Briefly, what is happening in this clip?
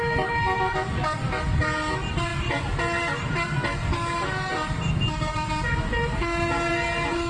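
Bus telolet horn: a set of air horns played as a tune of short and held notes that keep changing pitch, over low engine and traffic rumble.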